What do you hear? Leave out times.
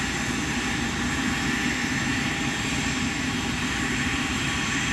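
Jet aircraft engines running steadily at low power: a high steady whine of several tones over a broad rush, with a low rumble beneath.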